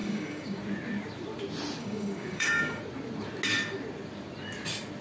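Dishes and utensils clinking: four short clinks, the loudest two about two and a half and three and a half seconds in, the first of those ringing briefly.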